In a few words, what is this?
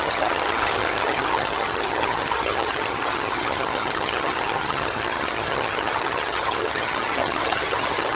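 stream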